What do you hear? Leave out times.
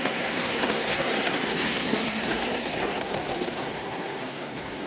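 Märklin model trains running on the layout.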